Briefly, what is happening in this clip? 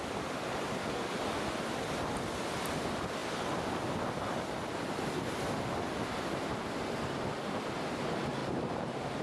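Pounding storm surf from a hurricane swell, breaking steadily, with high wind buffeting the microphone.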